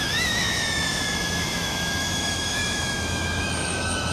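DJI Avata FPV drone's motors and propellers whining in flight. The pitch wavers near the start, then slowly falls.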